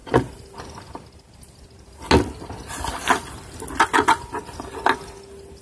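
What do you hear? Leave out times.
Slime with foam beads being stirred with a stick in a plastic cup: wet, sticky squelching in irregular spurts, with a few sharp taps of the stick against the cup.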